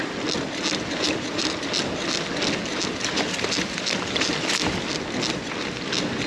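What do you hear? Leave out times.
Mountain bike riding over a rough path.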